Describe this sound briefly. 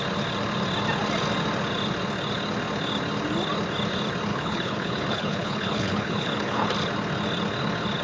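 A vehicle engine idling steadily.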